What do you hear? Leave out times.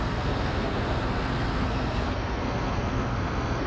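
Steady rushing noise on a ferry's open deck under way: wind on the microphone and churning water over a low ship's rumble, with no single event standing out. The mix shifts abruptly a few times.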